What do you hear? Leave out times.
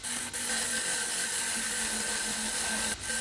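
Wire wheel on a bench grinder scrubbing rust off a steel knife blade.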